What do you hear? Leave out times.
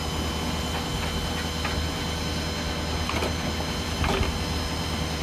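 Rollback tow truck running with a steady low drone while a burned-out car is let down its tilted bed. There are a few scattered clicks and knocks.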